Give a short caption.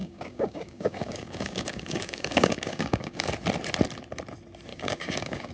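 Clear plastic shipping bag crinkling and rustling as it is handled and pulled open.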